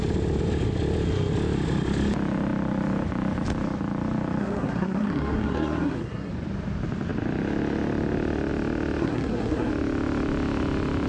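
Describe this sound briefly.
Small single-cylinder four-stroke mini bike engines running under throttle, the revs rising and falling.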